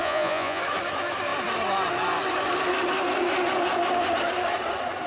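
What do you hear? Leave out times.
Radio-controlled 1/10-scale modern hydroplane racing boats running at speed.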